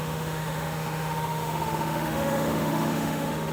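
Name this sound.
machine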